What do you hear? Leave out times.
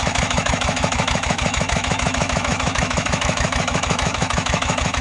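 Old stationary diesel engine running steadily with an even firing beat while it drives a tubewell water pump.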